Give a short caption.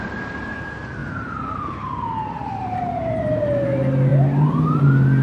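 Fire engine siren on wail: five cycles, each climbing quickly, holding briefly at the top.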